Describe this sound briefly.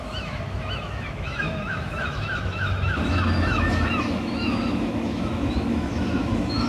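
Birds calling outdoors: many short, hooked calls.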